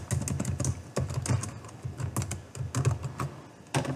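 Typing on a computer keyboard: a run of quick, irregular key clicks as a short phrase is typed.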